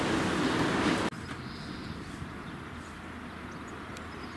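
A steady mechanical rumble with a low hum that cuts off abruptly about a second in, followed by quiet open-air background.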